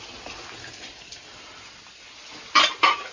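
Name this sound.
cooking pan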